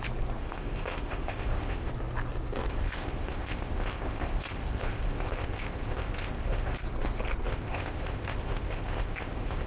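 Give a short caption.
Close-up chewing of rice and mussels, with many short, irregular mouth clicks throughout.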